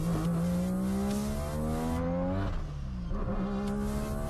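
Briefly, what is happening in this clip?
Turbocharged 20B three-rotor rotary engine of a Mazda RX-7 accelerating hard, its revs rising steadily.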